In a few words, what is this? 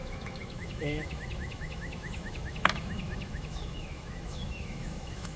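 bees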